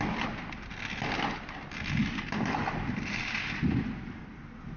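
Fireworks exploding: scattered sharp cracks and crackling with a few dull thuds, dying down near the end.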